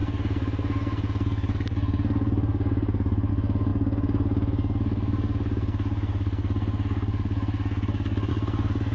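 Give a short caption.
Four-wheeler (ATV) engine running at a steady pace, heard from on the seat.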